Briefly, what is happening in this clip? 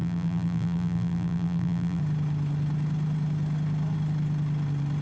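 A vehicle engine idling steadily at an even pitch.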